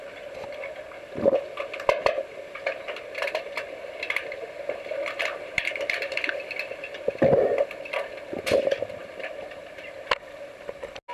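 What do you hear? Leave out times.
Underwater sound of an underwater hockey game picked up from inside the pool: a steady bubbling crackle with many sharp clicks and several dull thumps scattered through it.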